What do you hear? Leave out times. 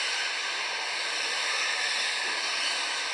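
Several electric 1:10 RC touring cars racing, a steady high whine of motors and drivetrains over the hiss of tyres on carpet.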